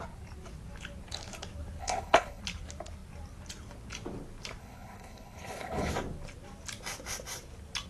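Close-up eating sounds of a man eating rice and field snails by hand: chewing and lip smacks with scattered sharp clicks, one louder click about two seconds in, and a half-second noisy sound about five and a half seconds in.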